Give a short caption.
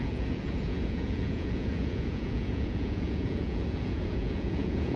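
Freight train cars rolling past: a steady rumble of steel wheels on the rails.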